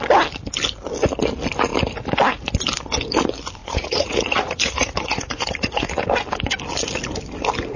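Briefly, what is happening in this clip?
Close-miked eating sounds: a person slurping and chewing saucy black-sauce noodles, with a steady run of wet smacks and small clicks from the mouth.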